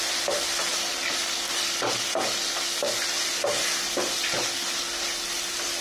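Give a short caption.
Onion-tomato masala sizzling as it fries in a nonstick pan, stirred and scraped with a wooden spatula.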